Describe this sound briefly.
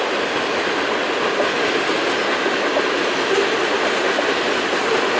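Covered hopper cars of a freight grain train rolling past, a steady rush of steel wheels running on the rails.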